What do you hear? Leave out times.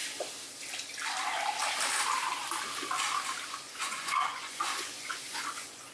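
Water poured from a glass jug into a drinking glass.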